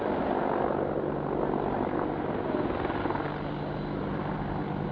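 Boeing AH-64E Apache attack helicopter running, a loud, steady rotor and turboshaft engine drone whose low hum strengthens in the second half.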